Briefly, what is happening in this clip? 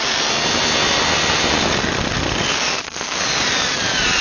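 Electric 1/5-scale FG Audi RS5 4WD RC car on 8S LiPo, heard from onboard: the brushless motor's high whine holds near top speed.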